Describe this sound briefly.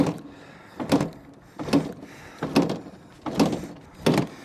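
1978 Kawasaki KZ400 four-stroke twin being turned over on starting fluid without catching.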